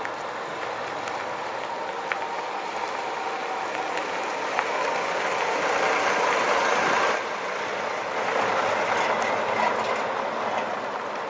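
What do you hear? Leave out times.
A vintage coach driving past on a dusty gravel yard.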